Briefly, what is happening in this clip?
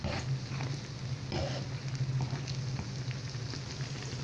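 Yeast-dough beignets frying in hot oil in a pan: a steady sizzle with scattered crackles and pops.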